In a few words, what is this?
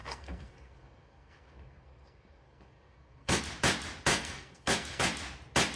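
rifle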